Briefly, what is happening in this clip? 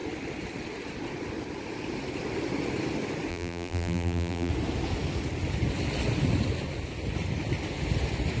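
Sea waves washing and swelling against a rocky shoreline in a steady surge and ebb.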